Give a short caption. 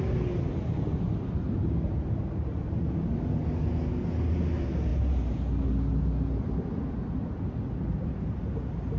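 Steady rumble of city street traffic with wind on the microphone.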